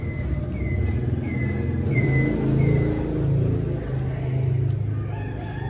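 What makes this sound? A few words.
animal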